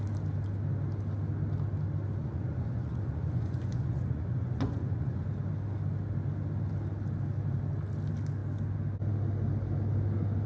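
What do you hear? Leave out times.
Hand squishing and mixing a thick gram-flour batter with sliced onions in a bowl: scattered wet squelches and small clicks. A steady low hum runs underneath.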